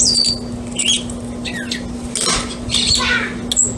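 Hard shells clicking and clinking against each other as they are handled on a table, with small birds chirping in short, high, downward-sliding calls.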